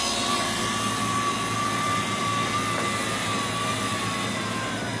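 Stock DC servo motors of a Celestron CG5 equatorial mount, run by OnStep, spinning both the declination and right-ascension axes through their small brass gears: a faint, steady high whine.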